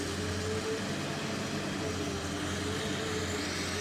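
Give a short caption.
Diesel engine of a Caterpillar hydraulic excavator running under changing load as it demolishes an old brick and plaster wall.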